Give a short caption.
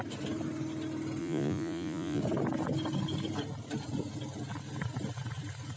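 A fishing boat's engine running steadily while the boat is underway, a low, even hum.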